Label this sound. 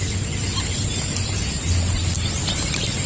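bird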